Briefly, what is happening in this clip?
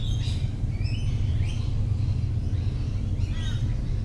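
Many birds chirping and calling all around, quick high chirps and short sweeping notes overlapping.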